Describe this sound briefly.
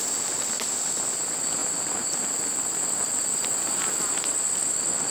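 Stick fire built as a teepee burning and crackling.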